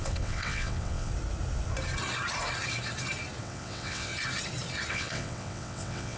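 A spoon stirring sugar and water in a pan to make sugar syrup, scraping around the pan with a few sharp clinks against its side, the loudest about five seconds in.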